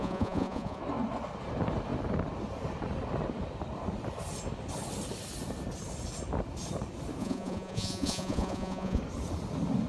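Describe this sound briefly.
Nankai Railway stainless-steel commuter train running along a curved elevated track, its wheels rumbling and clacking over the rails.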